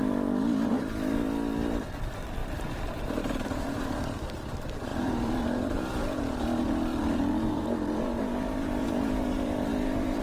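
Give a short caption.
Two-stroke dirt bike engine running hard on the throttle, its note rising and falling as the rider revs on and off, with a couple of brief lifts of the throttle.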